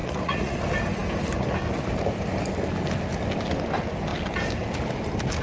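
Medium-duty tow truck's engine running steadily as it pulls a forklift slowly over gravel, with scattered clicks, crackles and rattles from tires on gravel and the towing gear.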